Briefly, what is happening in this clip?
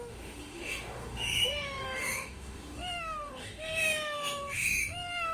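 Crested myna calling in a rapid, varied run of about a dozen short whistled notes, some gliding up and some down, mixed with harsh rasping bursts.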